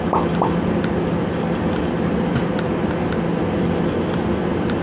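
Two soft clicks about a quarter second apart, then faint scattered ticks over a low steady hum, while a TV menu is scrolled.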